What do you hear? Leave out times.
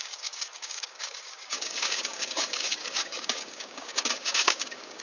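Thin plastic sheeting rustling and crinkling as hands handle and smooth it flat over a plastic ground sheet.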